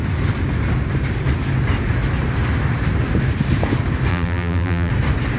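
Freight train of grain hopper cars rolling past, a steady low rumble of steel wheels on the rails with a few faint wheel clicks.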